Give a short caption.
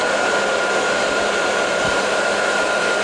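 Heat gun running steadily on high with a nozzle attachment: an even rush of fan and airflow with a steady high whine.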